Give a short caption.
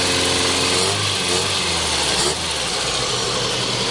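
Kia Pride's carbureted four-cylinder engine running at idle under the hood, its revs rising a little and settling back as the throttle linkage is worked.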